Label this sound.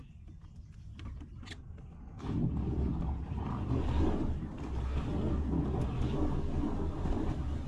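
boat motor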